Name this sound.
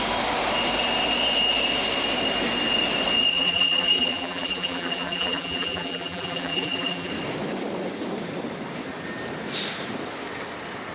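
train wheels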